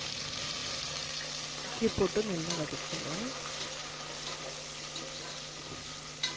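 Sliced onions and green chillies sizzling in hot oil in an aluminium pressure cooker while a metal spatula stirs them, a steady frying hiss with a sharp tap of the spatula near the end.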